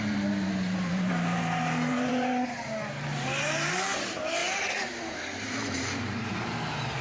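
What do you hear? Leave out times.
Several car engines revving hard as cars drift on a wet track, their pitch sweeping up and down.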